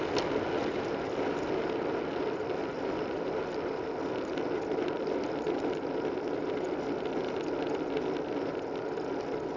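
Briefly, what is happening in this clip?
Bicycle riding on a paved road, heard from a camera on the bike.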